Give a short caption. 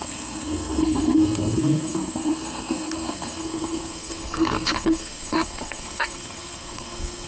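Muffled underwater sound heard through an action camera's waterproof housing: a steady low hum and a thin high whine.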